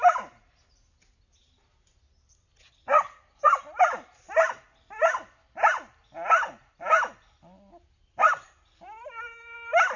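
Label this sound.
dog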